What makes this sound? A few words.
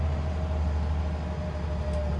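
bus engine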